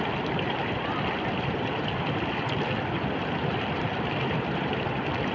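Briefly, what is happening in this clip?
Shallow river flowing over stones and gravel, a steady rush of water.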